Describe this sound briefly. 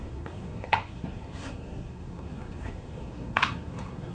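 Small plastic plant pots being filled by hand with potting soil, shaken and set down: scattered soft rustles and plastic knocks at irregular intervals, with a few sharper knocks standing out.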